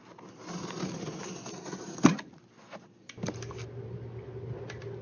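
Cardboard side wall being trimmed by hand: a rasping scrape lasting about a second and a half, ending in a sharp snap. After a short pause comes a steady low hum with a couple of light clicks.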